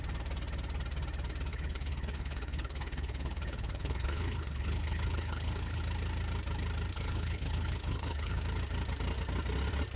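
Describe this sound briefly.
Mitsubishi 4D55T four-cylinder turbodiesel idling steadily just after a cold start, running rough and misfiring: the owner puts it down to air in the fuel lines from slightly leaking injectors.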